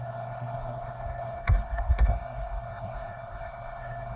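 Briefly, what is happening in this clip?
Computer keyboard being typed on.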